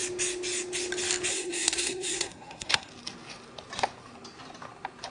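Hands working on plastic toy-gun parts at a workbench: a quick run of rubbing, scratchy strokes over a steady hum, both stopping under two and a half seconds in, then scattered light clicks and taps.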